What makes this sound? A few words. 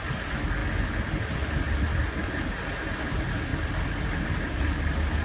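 vehicle engine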